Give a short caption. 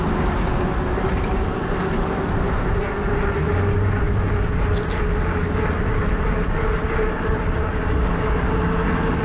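Electric bike on the move: wind rushing over the microphone and tyre and road noise, steady throughout.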